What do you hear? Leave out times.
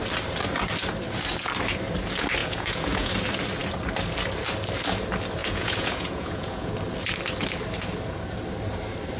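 Clear water-based slime full of Orbeez water beads being squeezed and stretched by hand: irregular wet, sticky clicks and pops.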